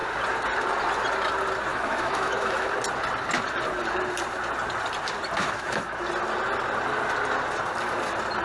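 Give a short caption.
Pronar MTZ 82A tractor's diesel engine running steadily while driving, heard from inside the cab, with cab and loader rattle and a few short sharp knocks.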